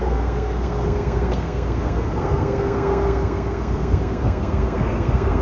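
Jet airliner flying low overhead: a steady low rumble with a held engine tone.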